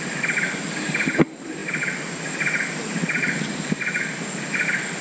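A rainforest insect chirping in short buzzy pulses, about three every two seconds, with a steady high insect-like whine above it and a low steady engine hum beneath, likely from the boat's motor. A single sharp knock sounds about one and a half seconds in.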